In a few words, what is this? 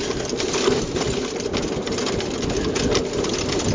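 pony cart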